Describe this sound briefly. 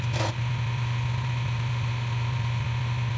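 Wood lathe running with a steady hum while a parting tool cuts sizing grooves into a spinning spalted maple column, a rough scraping that comes and goes.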